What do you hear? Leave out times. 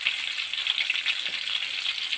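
Pieces of milkfish frying in oil in a steel wok: a steady sizzle with dense, fine crackling.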